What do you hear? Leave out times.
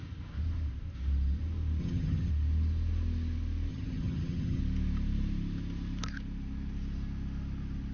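A car engine running.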